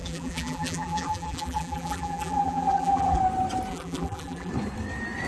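A vehicle running, with a long steady whine that drifts slowly down in pitch and a fainter, higher whine rising near the end, over low rumbling road noise.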